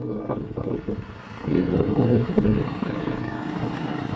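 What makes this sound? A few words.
engine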